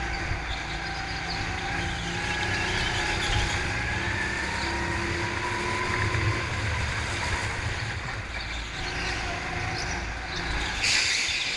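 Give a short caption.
Go-kart engines running at speed, their pitch rising and falling again and again as the kart accelerates and lifts off through the corners.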